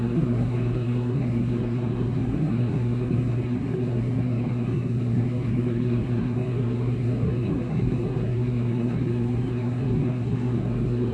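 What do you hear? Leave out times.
Reef aquarium equipment running: a steady low electrical hum from the circulation pumps with a wash of water-flow noise over it.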